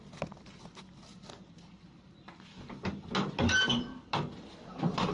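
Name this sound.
handling noise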